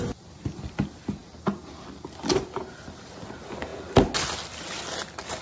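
Hands handling a cardboard box and its paper wrapping while unpacking a ceramic plate: a few light knocks and taps, then a stretch of crinkling paper.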